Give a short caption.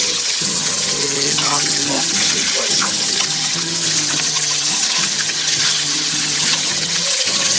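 Steak sizzling in a hot cast-iron skillet, a dense steady frying hiss.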